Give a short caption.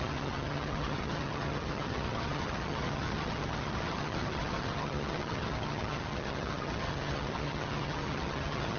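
Whitewater rapids of a mountain river rushing in a steady, loud roar.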